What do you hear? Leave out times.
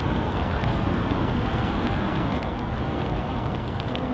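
Steady outdoor street ambience at night: an even, rain-like hiss that starts suddenly and holds level throughout.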